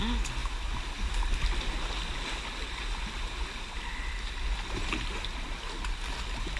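Swollen floodwater in a creek rushing past a plastic kayak as it is carried along, a steady wash of moving water with a low rumble underneath.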